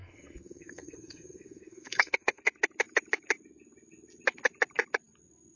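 A rapid run of sharp clicking chips, about six a second, then a shorter run of five. Underneath are a steady low drone and a steady high whine.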